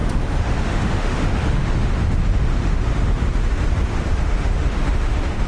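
Wind buffeting the microphone in a steady, loud rumbling rush, with the wash of ocean surf mixed in.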